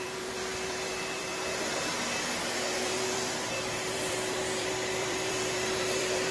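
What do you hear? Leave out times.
Shop-Vac Contractor 92L500A 12-gallon, 5.5 HP wet/dry vacuum running steadily, sucking dirt and debris off a concrete floor through its wand, with a steady motor whine over the rush of air and an occasional sharp tick.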